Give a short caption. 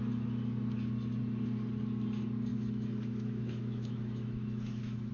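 Electric trolling motor on a fishing kayak running at a steady speed, a constant low hum with a higher whine above it.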